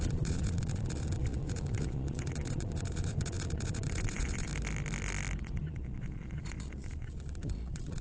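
Car driving, heard from inside the cabin: a steady low rumble of engine and tyres with a hiss and light rattling clicks. The hiss drops away about five and a half seconds in as the car eases off.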